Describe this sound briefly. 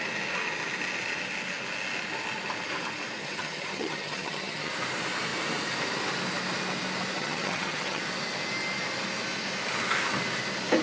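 OO gauge model railway train, a model diesel locomotive hauling tank wagons, running steadily along the track with a continuous motor whine and wheel rumble. A few short sharp clicks stand out.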